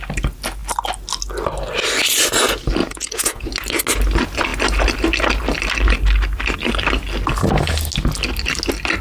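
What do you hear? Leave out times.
Close-miked chewing of breaded fried pork cutlet: rapid crisp crunches in bursts.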